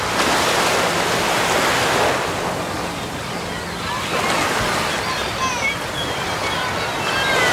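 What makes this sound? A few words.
ocean waves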